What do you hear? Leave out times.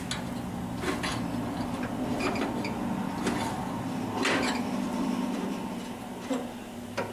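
Small metal clicks and scrapes of a 1949 Chevy 3100's parking-brake clevis being turned in by hand on its threaded rod to shorten the linkage.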